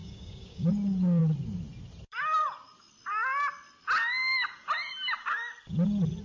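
Animal calls: deep, drawn-out rising-and-falling calls over a noisy background that cut off abruptly about one and a half seconds in. A run of higher, whining calls follows, about a dozen short arched cries. Then the deep calls return just as abruptly near the end.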